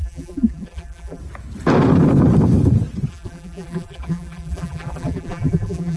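A load of peaches dumped onto a sorting table: a sudden tumbling rumble about one and a half seconds in that dies away over about a second. Scattered soft knocks of fruit being handled and dropped into the bin follow.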